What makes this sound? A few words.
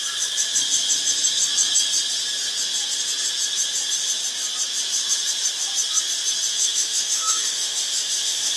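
cricket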